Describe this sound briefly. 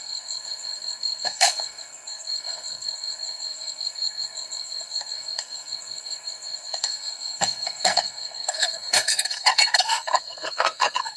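Metal and glass parts of a small candle lantern clinking and rattling in bursts as it is handled, over a steady high trill like crickets.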